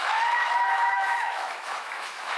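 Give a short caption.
Congregation applauding.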